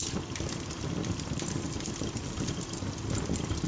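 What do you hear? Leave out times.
Wood fire crackling and popping in an open hearth, with scattered sharp snaps, over the steady sizzle of a thin coat of oil heating to smoking in a stamped steel fry pan held above the flames.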